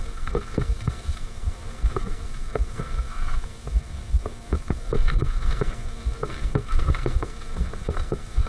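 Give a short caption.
Mountain bike clattering over a rough, rocky forest singletrack on a descent.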